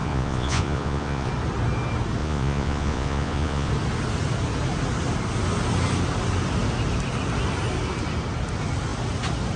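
Steady outdoor background rumble and hiss, heaviest in the low end, with a brief sharp click about half a second in and another near the end.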